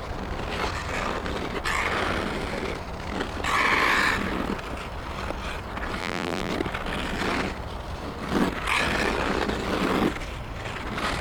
Ice skating from distance. Zoom H4n, AT835ST microphone.